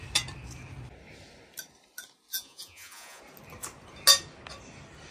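Cutlery and dishes clinking as food is served at the table: a handful of separate sharp clinks, the loudest about four seconds in.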